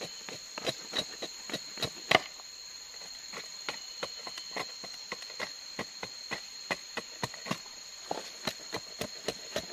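Irregular sharp clicks and snaps, a few a second, from a small tinder-and-twig fire being lit, with one louder snap a couple of seconds in. Under them, a steady high insect drone at two pitches, crickets or cicadas.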